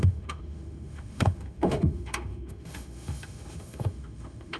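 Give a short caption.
Irregular knocks and clicks.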